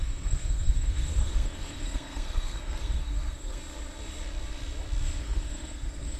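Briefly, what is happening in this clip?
Radio-controlled helicopter flying low and close, its rotor and motor running steadily with a thin high whine.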